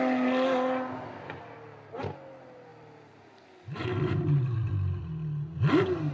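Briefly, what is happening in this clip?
Car engine revving, its pitch rising and falling.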